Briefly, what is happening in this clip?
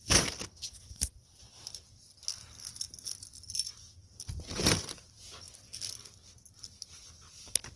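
Small plastic fidget toys being handled and packed into a bag.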